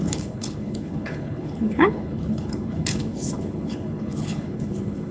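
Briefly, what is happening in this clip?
Small plastic pony beads clicking against each other, scattered light ticks, as cord is threaded through them and the beadwork is handled, over a steady low hum.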